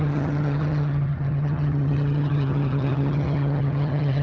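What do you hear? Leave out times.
A loud, steady engine drone.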